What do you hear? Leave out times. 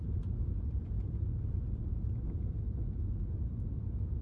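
Cabin noise of an Airbus A320-family jet rolling down the runway after landing, spoilers up.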